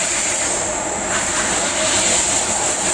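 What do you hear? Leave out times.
Steady hiss with faint knocks and rustles as a scooter's water pump housing and coolant hoses are handled.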